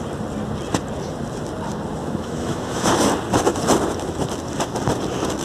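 Wood fire crackling in a small homemade camp stove, with a few sharp pops and a louder stretch of crackling around the middle.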